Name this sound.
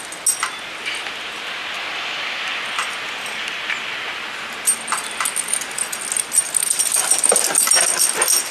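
dog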